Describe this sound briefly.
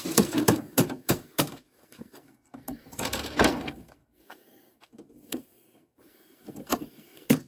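Metal clips on the lid of a plywood shipping crate being pried loose one after another with a hand tool: a long run of sharp clicks, snaps and knocks.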